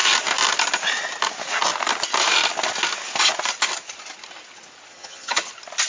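Close rustling and crackling handling noise, dense for about four seconds, then quieter with two sharp clicks near the end.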